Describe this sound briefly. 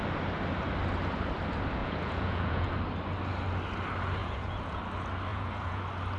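Steady rush of a high, fast-flowing river, with a low rumble of wind on the microphone.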